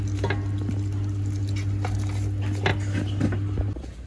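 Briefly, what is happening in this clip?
A steady low electrical hum under a few light clicks and scrapes of a knife against a metal cooking pot.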